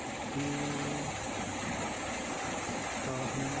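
Motorised rice thresher running steadily, its spinning drum stripping grain from bundles of rice stalks held against it, a continuous engine-and-machine noise with a steady hiss.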